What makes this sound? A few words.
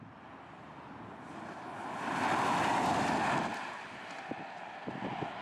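vehicle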